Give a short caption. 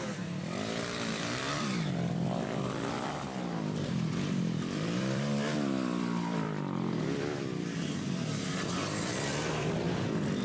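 Off-road trail motorcycles riding a dirt track, engines revving up and dropping back over and over as the throttle opens and closes, one bike after another.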